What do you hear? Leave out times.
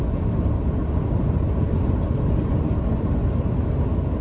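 Steady road and engine noise inside a delivery truck's cab while it is being driven.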